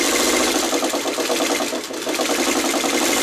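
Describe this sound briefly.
Vintage sewing machine running at a steady stitching speed, its needle mechanism making a rapid, even rhythm as it sews a seam through quilt patchwork.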